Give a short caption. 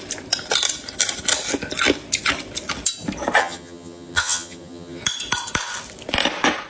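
Hard ice being bitten and chewed, close up.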